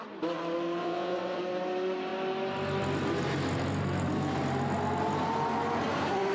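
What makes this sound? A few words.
race car engine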